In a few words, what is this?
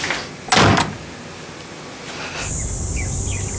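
door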